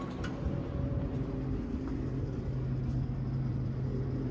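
Elevator car running: a steady low hum and rumble with a held low drone that comes in about a second in.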